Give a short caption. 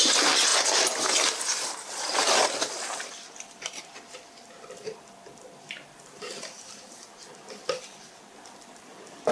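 Hands rummaging through polystyrene packing peanuts in a cardboard box, with packaged items being lifted out: irregular rustling and crinkling.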